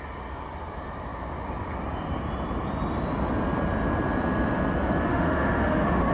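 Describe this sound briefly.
The four turbofan engines of a BAe 146-100 jet airliner spooling up to takeoff power: a rumble that grows steadily louder.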